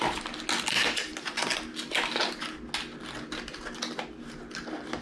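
Plastic lure packaging being pried open by hand: a run of small clicks and crackles, busiest in the first few seconds and thinning out toward the end.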